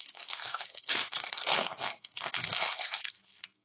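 Foil wrapper of a Panini Prizm Euro 2016 trading-card pack being torn open and crinkled by hand. It is a dense crackle, loudest a little over a second in, dying away near the end.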